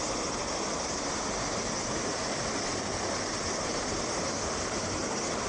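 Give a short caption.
Shallow stream water rushing over rocks in a riffle: a steady, unbroken rush.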